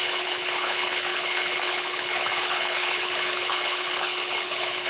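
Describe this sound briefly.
Air-mixed lottery ball drawing machine running: its blower gives a steady hum and hiss while the plastic balls tick and clatter against the clear chambers.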